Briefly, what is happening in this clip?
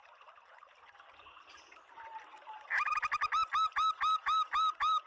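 Female zebra dove (perkutut) calling.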